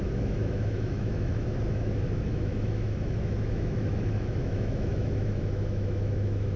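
Steady low drone of a Piper PA-28's four-cylinder Lycoming engine and the airflow, heard in the cabin on final approach and into the landing flare.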